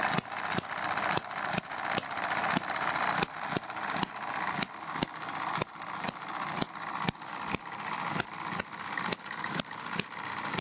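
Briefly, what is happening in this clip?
Eachine hit-and-miss model engine running steadily on benzine, a steady rhythm of sharp firing pops over the continuous clatter of its moving parts.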